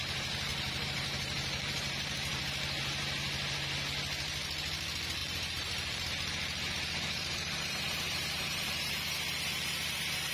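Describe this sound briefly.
Stationary diesel engine running steadily under a wide hiss of exhaust noise.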